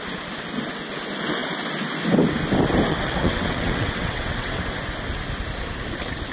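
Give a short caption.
Sea surf washing against a rocky shore, with wind buffeting the microphone.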